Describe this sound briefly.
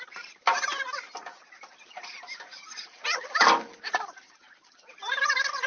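Domestic fowl calling repeatedly in short warbling bursts.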